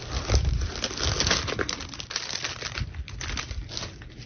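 Clear plastic wrap crinkling as a rolled canvas is slid out of it: dense crackling for about three seconds, then dying down to a few light rustles.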